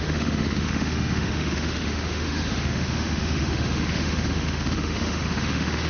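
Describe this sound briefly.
US Army UH-60 Black Hawk helicopter running on the ground with its rotor turning.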